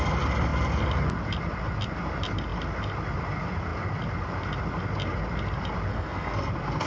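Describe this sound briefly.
AM General M998 Humvee's diesel V8 running as the truck drives, a steady low drone with road noise.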